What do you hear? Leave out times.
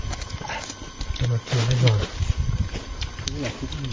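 Metal spoons clinking and scraping against metal pots and plates as several people eat, with low murmured voices now and then.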